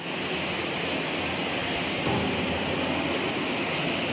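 Steady hissing of steam from an open licorice-root humidifying chamber.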